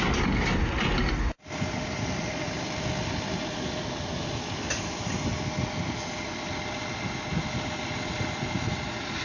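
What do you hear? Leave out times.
A long-reach excavator working a trench, with a heavy low rumble and repeated knocks and clanks.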